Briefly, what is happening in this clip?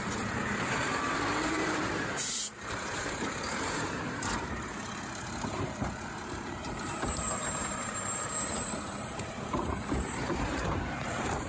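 Mack automated side-loader garbage truck at work: the diesel engine runs while the hydraulic arm whines as it rises and falls.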